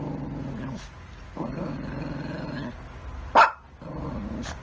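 A small white dog making low, drawn-out growly grumbles in three stretches, as if answering back, with one sharp, loud bark about three and a half seconds in.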